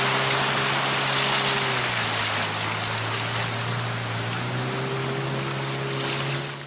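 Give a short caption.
A small boat's outboard motor running steadily under way, with a constant low drone over the rush of water and wind.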